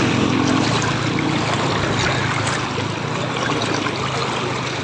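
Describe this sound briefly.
Floodwater sloshing and swishing around legs as people wade knee-deep through a flooded street.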